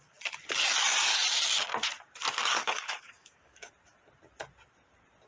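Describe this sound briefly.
Paper release liner being peeled and torn off a hooped Floriani Perfect Stick wash-away peel-and-stick embroidery stabilizer, in a series of short rips with quiet gaps.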